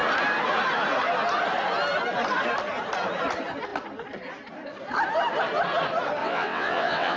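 Sitcom studio audience laughing, a big wave that eases off about four and a half seconds in, then a second burst of laughter.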